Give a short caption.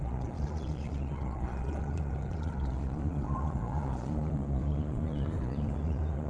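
Steady rush of running water, with a few faint bird chirps over it.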